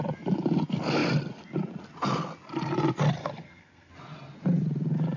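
Male lion roaring: a series of deep, rough calls about a second apart, with a short lull near the end before one more long call.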